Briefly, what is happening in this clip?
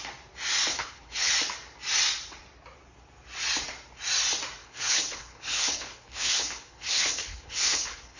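Upright hand air pump being worked up and down, pushing air through its hose into an inflatable kiddie pool.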